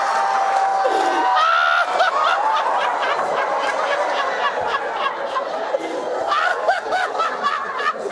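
A studio audience and panel laughing loudly together, a crowd of overlapping laughs, with scattered hand clapping from about one and a half seconds in.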